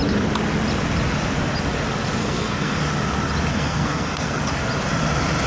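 A small cutaway shuttle bus drives up and passes close by, its engine and tyres making a steady road noise.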